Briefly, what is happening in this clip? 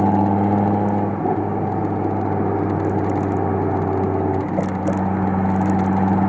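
Exhaust of a Stage 1 tuned Ford Focus RS under way, with road and wind noise. The engine note climbs steadily as the car accelerates through a gear.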